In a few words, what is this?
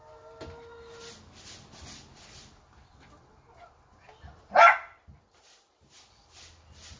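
dog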